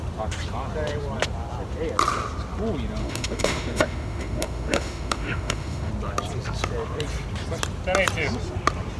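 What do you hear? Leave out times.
Pickleball paddles hitting a plastic pickleball during a doubles rally.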